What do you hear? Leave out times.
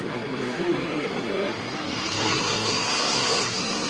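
Street traffic noise, a steady rushing hum with faint voices in the background.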